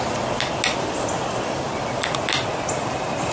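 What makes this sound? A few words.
ambience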